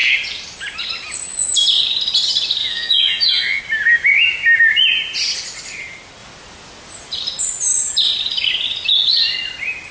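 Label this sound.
bird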